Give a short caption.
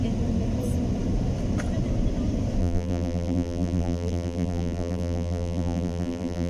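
Steady low rumble of car cabin noise, engine and road, inside a car. A muffled voice is faintly mixed in under it.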